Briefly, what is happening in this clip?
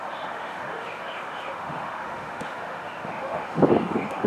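Indistinct shouts and calls from players and spectators at an outdoor soccer game, coming in short scattered bursts over a steady background hum of the field.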